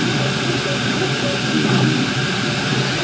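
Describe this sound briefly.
Prusa i3 3D printer running a print: its stepper motors hum in pitches that keep jumping as the print head moves, over the steady whir of its fans.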